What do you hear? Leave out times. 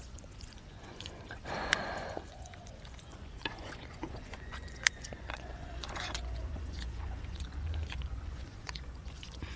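People eating Maggi instant noodles by hand, with small wet chewing and slurping sounds and scattered clicks. A few short louder slurps or breaths stand out.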